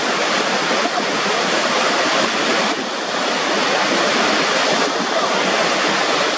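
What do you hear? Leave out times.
Steady rush of a waterfall, water pouring over the brink in a constant roar of white noise, dipping briefly in level a couple of times.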